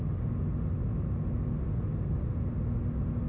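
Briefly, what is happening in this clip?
Airbus A319 cabin noise in flight: the engines and airflow heard through the fuselage as a loud, steady low rumble, with a faint hum that comes and goes.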